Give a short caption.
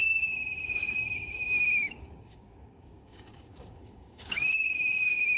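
A whistle blown in three steady high-pitched blasts: a short one.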